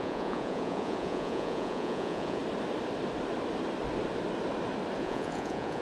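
Steady, even rush of a fast-flowing river current.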